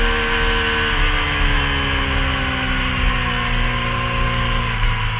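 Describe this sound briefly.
Motorcycle engine heard from an onboard camera, its pitch rising under acceleration and easing off between bends.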